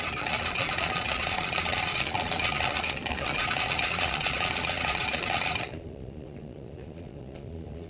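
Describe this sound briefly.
Valve being lapped into its seat in a Tecumseh HSK70 cylinder block with valve grinding compound, turned back and forth by a hand lapping tool.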